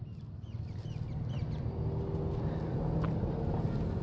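A steady low motor hum, most likely a vehicle's engine on the street, growing gradually louder. Over it, in the first second and a half, come a few short rising chirps like a small bird's.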